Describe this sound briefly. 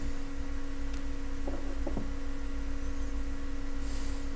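Room tone with a steady electrical hum of several held tones, broken by a few faint clicks and three brief soft hisses.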